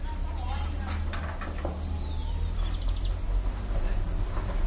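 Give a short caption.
Steady high-pitched drone of an insect chorus, with a low rumble underneath.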